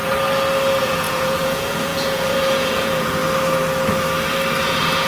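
A steady mechanical hum holding one constant pitch.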